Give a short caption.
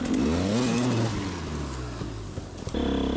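KTM 250 EXC two-stroke enduro dirt bike engine being ridden, revving up and down over and over as the throttle is opened and closed.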